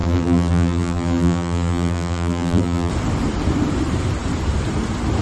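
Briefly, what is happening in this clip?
Thunderstorm: steady rain with thunder.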